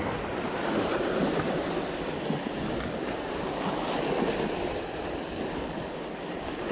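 Small waves washing and splashing over the boulders of a rock breakwater in a steady rush, with wind buffeting the microphone.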